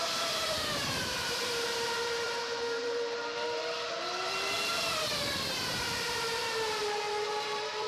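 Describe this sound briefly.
2013 Formula 1 cars' 2.4-litre V8 engines screaming at high revs as they pass one after another on the straight, each pass-by dropping in pitch as it goes by, over a steady high tone.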